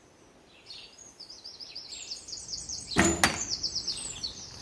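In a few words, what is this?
bow and arrow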